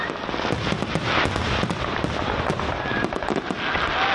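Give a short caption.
Aerial fireworks shells bursting in quick succession: a dense, unbroken run of sharp bangs that never pauses.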